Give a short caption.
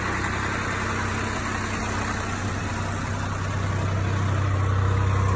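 Swaraj 855 FE tractor's three-cylinder diesel engine running steadily while pulling a disc harrow.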